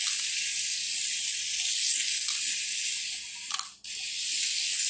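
Tiny 1:64-scale RC car's micro motor and gears running as it drives across a tile floor: a steady high hiss-like whir with a few faint clicks, and a very brief dropout about four seconds in.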